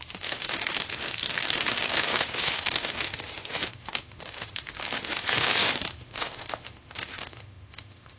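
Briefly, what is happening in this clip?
Clear plastic bag crinkling as it is handled.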